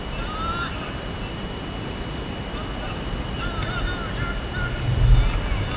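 Low wind rumble on an outdoor microphone, swelling in a gust about five seconds in, with faint distant short calls about half a second in and again about three and a half seconds in. A sharp click just before the end.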